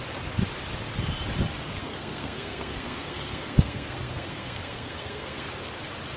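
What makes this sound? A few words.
wind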